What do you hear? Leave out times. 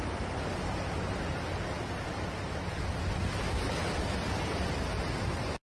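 Surf washing in along the beach, with wind rumbling on the microphone.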